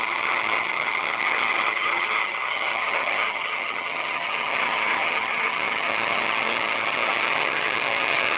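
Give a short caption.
Electric countertop blender (El Araby) running steadily as it blends garlic with lemon juice, vinegar, water and salt into a thin sauce.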